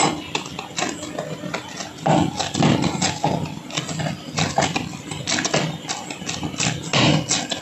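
Hand kneading soft, oiled wheat chapati dough in a ceramic bowl: irregular soft squishes and slaps, with a few louder knocks about two seconds in and again near the end.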